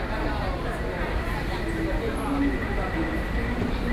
Zhongxiao Fuxing Station, Taipei - soundwalk
From the station on the ground floor, Then through the department store, Into the station's underground floors, Sony PCM D50 + Soundman OKM II
Daan District, Taipei City, Taiwan, 30 September 2013